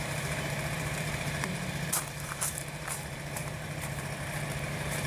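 A steady engine drone, like an idling engine, with a constant low hum. A few light clicks or knocks come between about one and a half and three seconds in.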